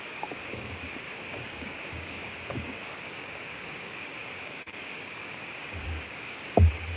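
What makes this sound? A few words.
eating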